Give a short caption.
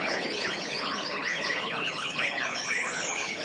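White-rumped shamas (murai batu) singing together in a dense, overlapping chorus of rapid chirps and whistles, with no break.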